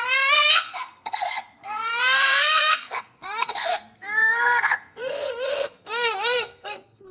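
Parrot imitating a crying baby: a run of seven or eight loud wailing sobs with short breaks between them. Several rise in pitch, and one near the end wavers up and down.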